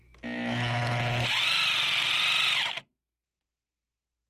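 DeWalt DW309 corded reciprocating saw's motor running on the trigger, a low hum turning into a high whine about a second in, then stopping abruptly. The motor spins but the blade holder does not reciprocate: the saw's drive is broken.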